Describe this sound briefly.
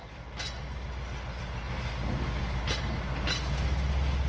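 Steady rain falling.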